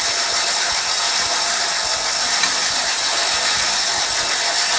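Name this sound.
clockwork toy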